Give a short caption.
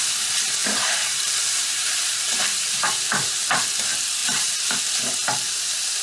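Diced ham and mixed vegetables sizzling in oil in a wok on medium-to-high heat, with the scrape and tap of a spoon stirring them.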